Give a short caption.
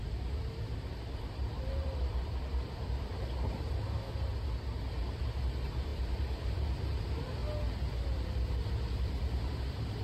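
Steady low rumble of a train in motion, heard from inside a crowded sleeper coach, with faint voices in the background.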